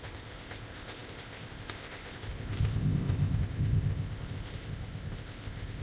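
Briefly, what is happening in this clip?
Distant thunder rolling in a deep low rumble over steady light rain after a thunderstorm.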